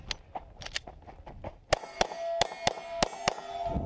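A few clicks as the pistol is handled, then a quick string of about six pistol shots, roughly three a second, each answered by the clang of a steel target being hit. A steel plate keeps ringing near the end.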